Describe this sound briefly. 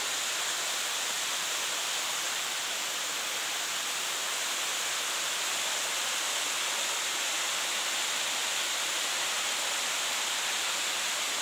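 Small waterfall cascading in thin streams down a rocky cliff face: a steady, even rush of falling water.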